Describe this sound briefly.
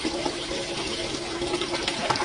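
Clothes being washed by hand in a concrete laundry sink: a soapy garment scrubbed with bar soap against the ridged washboard, with wet rubbing and slapping and splashing water.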